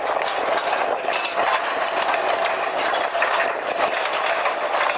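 Durango and Silverton narrow-gauge passenger coaches rolling past, their steel wheels clicking over the rails in an uneven rhythm over a steady rumble of the moving train.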